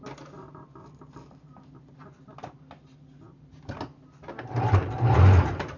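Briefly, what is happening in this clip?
Electric Singer sewing machine zigzag-stitching knit sweater fabric.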